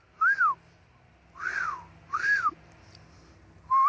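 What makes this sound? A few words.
wild turkey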